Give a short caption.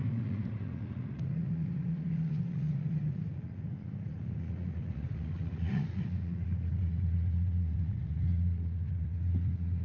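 GM pickup truck engine heard from inside the cab while driving, its pitch rising and falling as it is throttled up and eased off several times.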